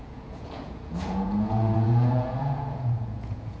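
A man's long wordless vocal sound, a hesitating hum or drawn-out 'eh', lasting about two seconds from about a second in, its pitch wavering slightly.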